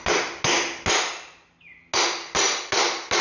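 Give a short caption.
Claw hammer tapping a steel socket to drive a new wheel bearing into a motorcycle wheel hub.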